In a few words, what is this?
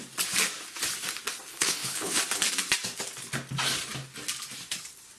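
plastic wrap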